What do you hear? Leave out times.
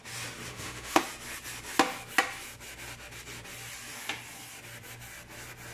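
Steel-wool scourer scrubbing a marble kitchen sink around the drain, lifting stains loosened by a soak of diluted bleach and surface cleaner.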